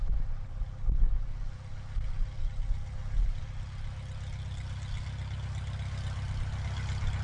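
JMB VL-3 Evolution light aircraft's engine and propeller running at low power on approach, growing louder near the end as the plane nears. Wind buffets the microphone in the first second or so.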